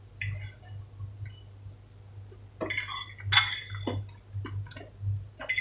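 Metal fork clinking and scraping against a ceramic dinner plate while scooping up mash and sauce, a handful of separate short clinks, under a steady low hum.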